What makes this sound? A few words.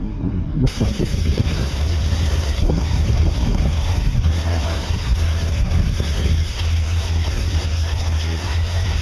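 pressure washer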